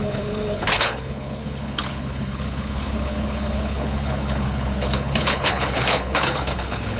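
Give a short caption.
Caterpillar 312B tracked excavator's diesel engine running steadily as the hydraulics work the boom and bucket, with a wavering whine over the engine hum.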